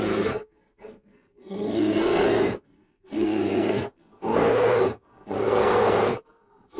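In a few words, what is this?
bear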